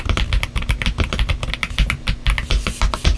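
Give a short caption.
Aula Wind F87 mechanical keyboard with Leobog Graywood V3 linear switches and Cherry-profile PBT keycaps, typed on quickly in a dense, steady stream of keystrokes.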